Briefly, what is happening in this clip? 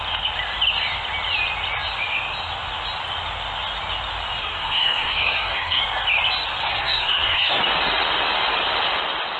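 Small birds chirping in short, scattered calls over a steady hiss and low hum, as picked up by a nest-box camera's microphone.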